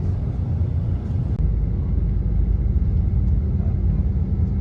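Steady low rumble of a moving road vehicle heard from inside its cabin: engine and road noise, getting deeper about one and a half seconds in.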